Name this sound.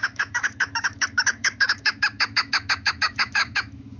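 partridge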